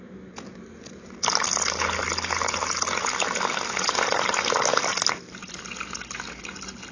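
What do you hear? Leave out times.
Water being poured in a stream into a plastic-lined box of aquarium gravel and a plastic cup, splashing as it fills.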